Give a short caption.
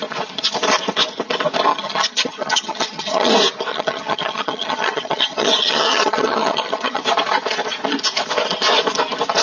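Close-miked wet eating sounds.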